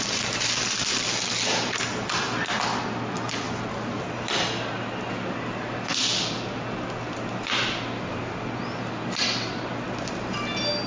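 Fingers poking and pressing slime: glitter slime and slime packed with foam beads give sharp wet clicks and pops, a quick cluster at first and then roughly one every second and a half.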